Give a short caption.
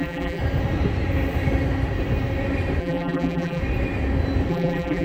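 Norfolk Southern freight train passing.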